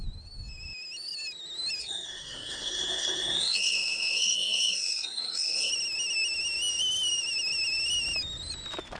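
Stainless stovetop kettle whistling at the boil: a warbling whistle that builds up, rises in pitch, holds loud, then stops about eight and a half seconds in. A few clicks or knocks follow near the end.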